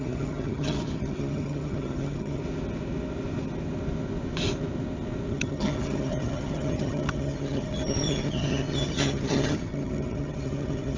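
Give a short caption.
Steady low rumble of a CTA Orange Line rail car running on the track, heard from inside at the front of the car.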